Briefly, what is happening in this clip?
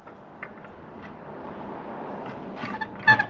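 Steel parts of a half-track's track and bogie being handled.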